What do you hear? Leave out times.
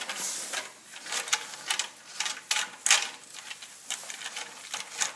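Socket ratchet clicking in repeated runs while the nuts holding a plastic engine cover are undone, with a few louder knocks of tool and plastic cover.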